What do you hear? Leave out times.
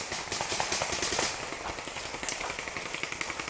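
Paintball markers firing in rapid runs of pops, mixed with the rustle and footfalls of running through dry leaf litter.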